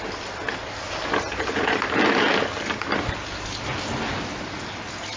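Cloth rag rubbing and wiping the plastic rim and inside of a TRUSCO Nakayama wet/dry vacuum's canister, with scattered light knocks and one louder rubbing rustle about two seconds in.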